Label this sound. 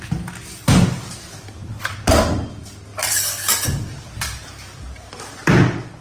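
candy puller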